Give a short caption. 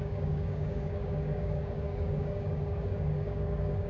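Interior of a city bus cruising at freeway speed: steady engine drone and tyre rumble, with a constant two-note hum over the low rumble.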